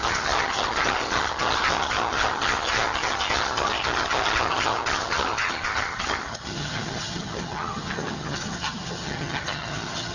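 A small group of people applauding by hand. The clapping is dense for about seven seconds, then thins out to scattered claps.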